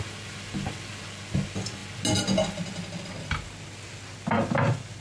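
Dishes and utensils being handled in a kitchen: a few light clicks, a ringing clink a little past one and a half seconds in, and two louder knocks about a quarter second apart near the end.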